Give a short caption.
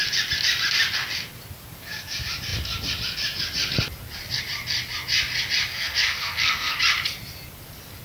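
Hacksaw cutting through an orange PVC drain pipe: steady back-and-forth rasping strokes in several runs with short pauses.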